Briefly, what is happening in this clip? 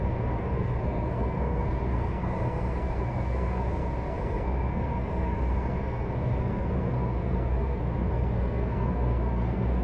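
Metro train running at speed, heard from inside the passenger car: a loud, steady rumble and rail roar with a steady high whine over it.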